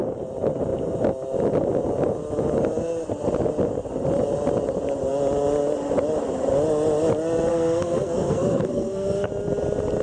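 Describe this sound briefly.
Rotax Senior Max 125 cc single-cylinder two-stroke kart engine heard up close from on board, its pitch climbing under full throttle and falling away as the driver lifts for corners, over and over.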